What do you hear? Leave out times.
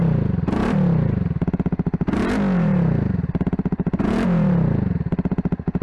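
A 2022 CFMoto 300SS's single-cylinder engine, breathing through a Yoshimura GP-Force exhaust with its sound baffle removed, starts up. It is revved in two bursts of quick throttle blips, each blip dropping straight back, and idles steadily between and after the bursts.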